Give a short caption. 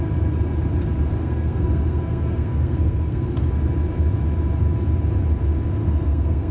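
Mercedes-Benz coach heard from inside the passenger cabin: a steady low engine rumble, with faint thin whining tones that fade in and out.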